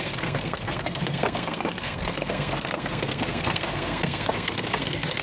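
Torrential rain beating on a car's roof and windshield, heard from inside the cabin: a dense, steady hiss with many sharp individual hits.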